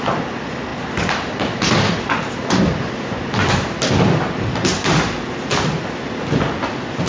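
Bare hands, feet and body thumping and sliding on a wooden floor during rolling, crawling floor movement: irregular thuds, the loudest about 1.5 and 3.5 seconds in.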